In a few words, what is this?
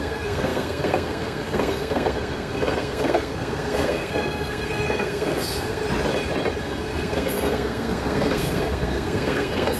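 freight train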